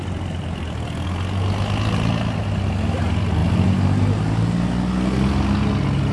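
Large tractor's diesel engine working under load in deep mud. From about one and a half seconds in it grows louder and its pitch climbs slightly, then it holds at the higher speed.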